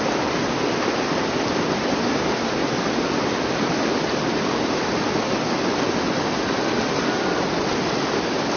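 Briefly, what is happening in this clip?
Waterfall rushing steadily: a dense, even noise of falling water.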